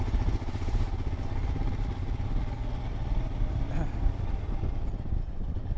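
Royal Enfield Himalayan's single-cylinder engine running steadily under way, its firing pulses heard over a heavy low rumble of wind on the microphone.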